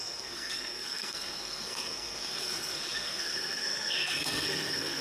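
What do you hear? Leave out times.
Rainforest ambience.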